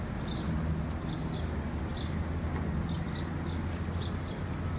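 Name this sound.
ambience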